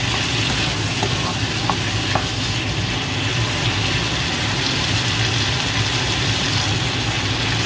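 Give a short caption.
Pork belly pieces with onions and tomatoes sizzling steadily in a frying pan, over a steady low hum.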